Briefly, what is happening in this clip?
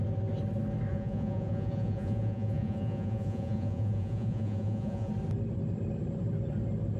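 Fast passenger ferry's engines running steadily under way, a loud low drone with steady whining tones over it.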